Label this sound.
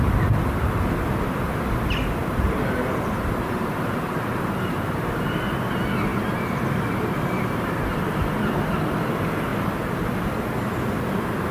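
bird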